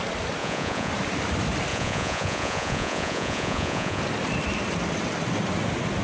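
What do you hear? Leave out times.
Steady rush of water running in a stone channel, an even hiss.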